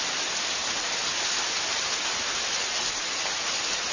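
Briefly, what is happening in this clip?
Heavy rain falling steadily on trees and foliage, an even, unbroken hiss.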